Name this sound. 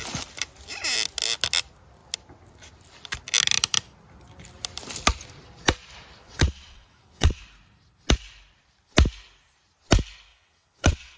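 wood striking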